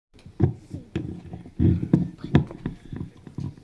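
Irregular knocks and bumps of handling noise from a handheld microphone, about a dozen uneven thuds over a few seconds.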